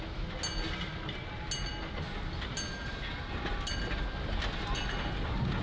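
Small 1891 T3 steam tank locomotive moving slowly, with a metallic clank that rings briefly about once a second over a steady rumble. The rumble grows louder near the end as the engine draws close.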